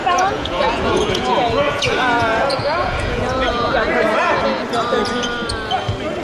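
Basketball arena ambience during a stoppage: a low hum of many crowd and player voices with a ball bouncing on the hardwood court. A brief high squeak comes about two seconds in.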